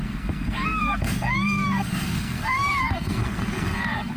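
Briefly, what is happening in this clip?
Newborn kittens mewing.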